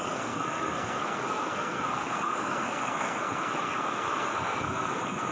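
Whitewater rapids rushing steadily over and around river boulders, heard from a raft in the middle of the churning water.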